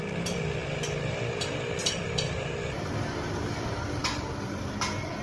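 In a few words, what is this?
forge blower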